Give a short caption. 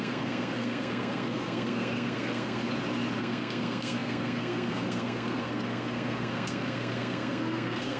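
Steady running noise and hum inside a JR Kyushu 811 series electric train's carriage, with a few brief knocks.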